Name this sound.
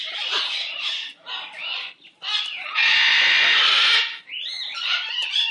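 macaw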